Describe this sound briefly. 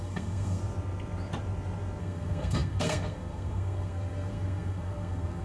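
Freight locomotive cab noise while the train is moving.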